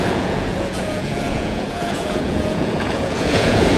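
Surf washing up a sandy beach with wind buffeting the camera microphone, a steady rushing noise that swells as a wave breaks near the end.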